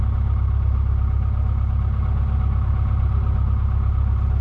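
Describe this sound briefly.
Cessna 150's four-cylinder Continental O-200 engine and propeller running steadily on the ground, heard from inside the cabin as an even, loud low drone.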